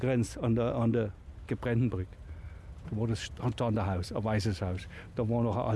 Produktion: Deutschlandradio Kultur/Norddeutscher Rundfunk 2009